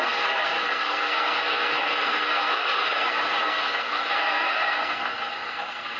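1937 Philco 37-690 tube radio being tuned off a station: the last of the broadcast audio cuts off less than half a second in, leaving a steady hiss of static between stations that slowly fades.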